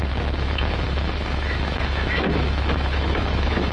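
Surface noise of an old optical film soundtrack: steady hiss and crackle over a low hum, with scattered clicks. A brief voice-like sound comes about two and a half seconds in.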